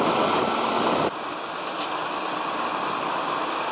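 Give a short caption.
Fire engine's diesel engine running steadily with its pump engaged: a loud, even drone with a faint steady whine.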